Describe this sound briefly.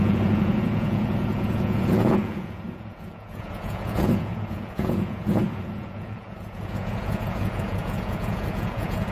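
Cold start of a 1966 Chevelle's 327 small-block V8 through Magnaflow dual exhaust.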